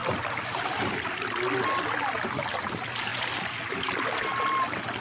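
Water gushing out of a wooden trough and splashing into a shallow pool, a steady churning splash with irregular louder slaps.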